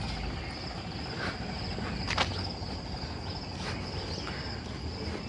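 Steady high-pitched trilling of insects, with a few short sharp sounds over it, the loudest about two seconds in.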